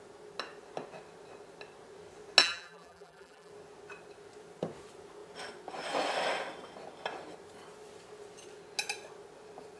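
A chef's knife cutting through a ganache-covered chocolate cake, its metal blade knocking and clinking against the ceramic plate a handful of times, the loudest clink about two and a half seconds in, with a soft scrape lasting about a second past the middle. Near the end a metal offset spatula clicks against the plate as it slides under the slice.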